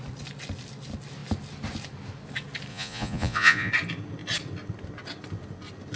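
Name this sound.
kitchen utensils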